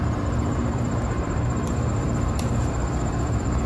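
Steady outdoor garden background: an even low hum with a faint, high, rapid insect trill running through it.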